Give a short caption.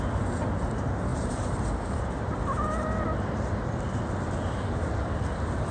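Backyard hens clucking softly while foraging.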